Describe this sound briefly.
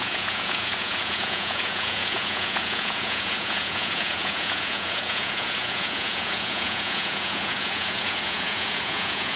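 Splash-pad fountain jets spraying up from the paving and falling back onto it: a steady hiss and patter of water.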